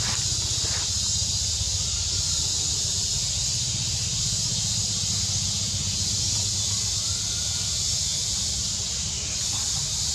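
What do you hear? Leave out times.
Steady high-pitched insect chorus over a low rumble.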